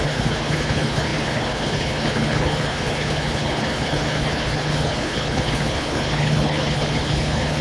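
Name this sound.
hum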